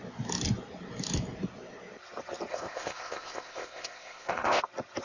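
Ratchet wrench clicking as it turns the forcing screw of a three-jaw puller on a mower engine's crankshaft blade adapter, which is seized and will not budge. There is a short, loud, harsh grating burst about four and a half seconds in.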